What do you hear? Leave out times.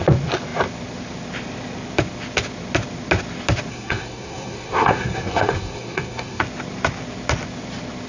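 Piece of foam packaging material used as a sponge, dabbing acrylic paint onto a palette and a small canvas panel.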